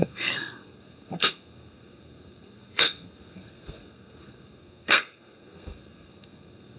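Three sharp, loud hand claps, spaced about one and a half to two seconds apart, with a few fainter taps in between.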